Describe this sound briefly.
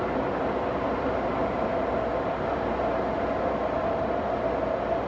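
Saitama Railway 2000 series electric train running through a tunnel, heard from inside the car: a steady loud rumble of wheels on rail echoing off the tunnel walls.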